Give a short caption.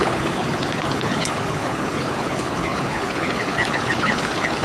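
Outdoor background noise with scattered short, high bird calls.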